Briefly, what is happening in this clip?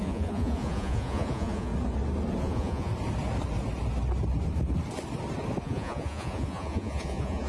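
Outboard-powered speedboat running under way, a steady engine and water noise, with wind buffeting the microphone.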